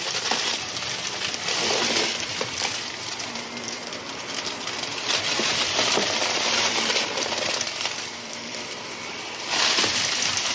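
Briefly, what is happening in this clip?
Shark upright vacuum running with its brushroll on, crunching and rattling through thick dirt and hard debris on carpet, with many sharp clicks as bits are flung and sucked up. The crunch swells and eases as the head is pushed back and forth.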